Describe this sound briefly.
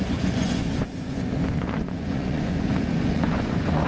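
Steady vehicle hum with wind on the microphone, broken by a few brief louder rushes.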